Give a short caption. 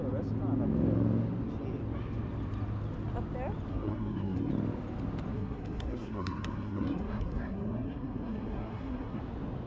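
Street traffic.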